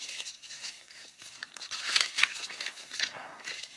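Loose printed paper sheets rustling and crinkling as they are leafed through, in irregular bursts that are loudest about two seconds in.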